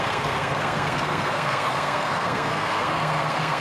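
Model train running on the layout's track: a steady motor hum with the wheels rolling on the rails.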